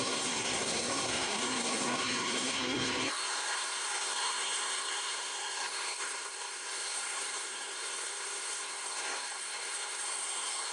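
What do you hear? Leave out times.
Benchtop bandsaw running and cutting a thick wooden board along a curve, a steady machine whine over the noise of the blade in the wood.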